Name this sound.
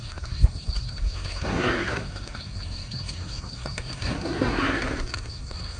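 water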